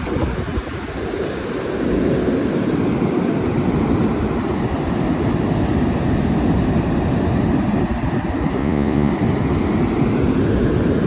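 Ocean surf breaking and washing up the sand, mixed with wind buffeting the microphone: a steady rushing noise.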